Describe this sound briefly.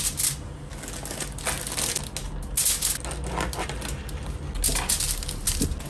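Aluminium foil crinkling and rustling as it is handled and spread out on a kitchen counter, in irregular rustles.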